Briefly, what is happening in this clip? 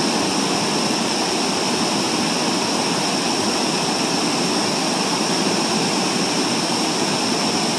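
Steady rushing of whitewater: a creek pouring over low rock ledges, with a waterfall falling behind it.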